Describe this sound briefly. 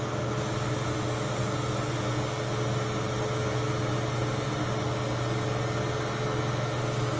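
Laser engraving machine running while its beam marks a 1911 pistol slide.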